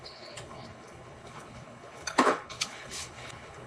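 Utensils clinking against dishes, with one sharp, loud clink about two and a half seconds in and a few lighter clicks after it.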